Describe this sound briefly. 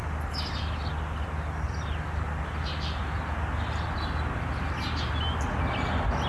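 Small birds chirping over and over in short notes, over a steady low rumble.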